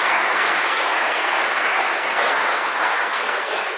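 Audience applauding at the end of a talk, a dense, steady clapping that eases slightly near the end.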